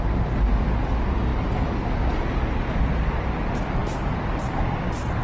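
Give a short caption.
Steady city road traffic: a continuous rumble of cars and minibuses passing on nearby streets.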